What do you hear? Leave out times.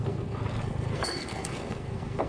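Fishing boat's engine running steadily at sea.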